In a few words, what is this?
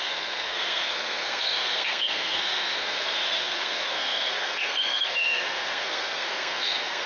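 bird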